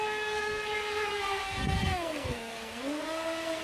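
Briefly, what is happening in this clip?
Brushless electric motor of a Feilun FT011 RC speedboat whining at speed.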